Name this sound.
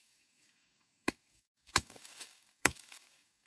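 machete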